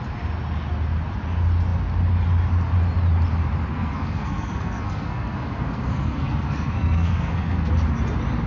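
Steady low rumble of distant road traffic, swelling a little now and then.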